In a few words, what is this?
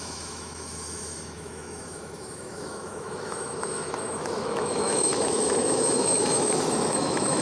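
model jet engine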